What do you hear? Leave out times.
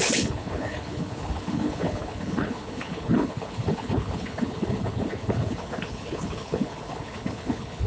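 Indian express passenger train running fast, heard at a coach window.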